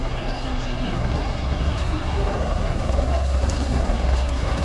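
Diesel engine of a tractor-mounted combine harvester running steadily as the machine drives over rough, stubbly ground, with a constant low hum.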